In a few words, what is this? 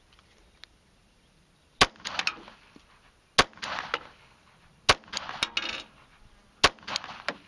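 pistol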